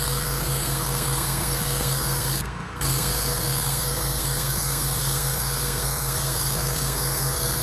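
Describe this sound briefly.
Pressure washer running: a steady engine hum under the hiss of a high-pressure water jet from a long wand blasting grime off a concrete sidewalk.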